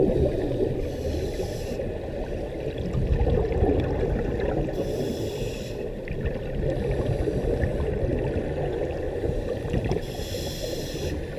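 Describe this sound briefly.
Scuba diver breathing through a regulator underwater.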